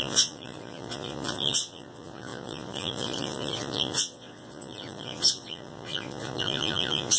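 Small pet parrot chattering steadily, with a sharp short call about every second and a half, while it courts its own reflection in a cage mirror.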